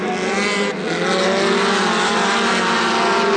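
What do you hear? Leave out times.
Several small speedway race cars racing in a pack, their engines running hard together. Their pitches rise and fall as the drivers accelerate and lift through the turns.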